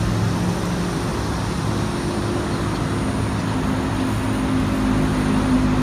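A motor running steadily: a low drone whose pitch shifts a little partway through.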